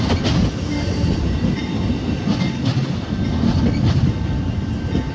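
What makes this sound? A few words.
passenger train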